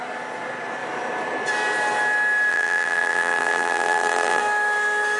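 Axminster Professional planer thicknesser running with a steady whine. About one and a half seconds in, a hardwood square is fed over the cutter block on the surface-planing tables, and a louder cutting hiss with a higher whine sets in, lasting nearly four seconds until the cut ends.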